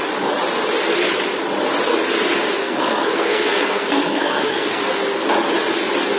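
Single-disc rotary floor scrubber running steadily, its brush scrubbing shampoo foam into a wet rug, with three brief clicks in the second half.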